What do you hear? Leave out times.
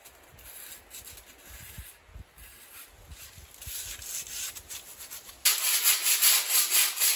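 Sponge scrubbing a window frame and sill.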